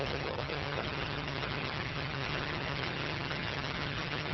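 Loud, steady rush of wind and road noise inside a car travelling at about 240 km/h on a motorway.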